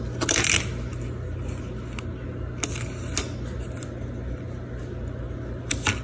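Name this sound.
fidget toy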